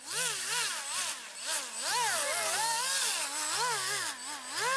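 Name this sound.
RC airboat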